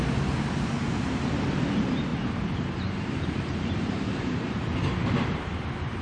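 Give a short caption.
Electric low-floor tram approaching on street track and passing close, its wheels rolling on the rails with a steady rumble.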